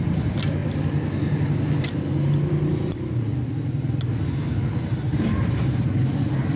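Steady low rumble of a running engine or motor in the background, with a few light clicks.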